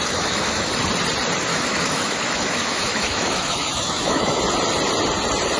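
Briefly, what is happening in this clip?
Fast-flowing river water below a dam, rushing steadily.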